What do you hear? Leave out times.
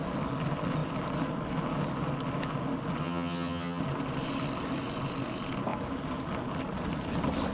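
Bicycle riding over a bumpy dirt forest trail, heard from an action camera mounted on the bike.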